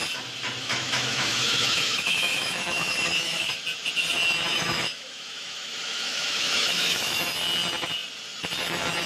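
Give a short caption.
Stick arc welder's arc sizzling and crackling steadily on steel grill bars.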